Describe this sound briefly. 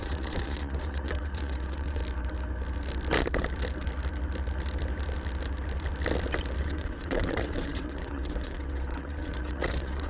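Motorcycle engine running steadily at low road speed, heard from a camera mounted on the bike, with a strong low rumble. A few short, sharp knocks break through.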